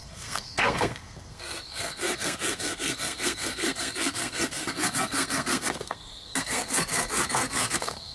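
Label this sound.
saw and hammer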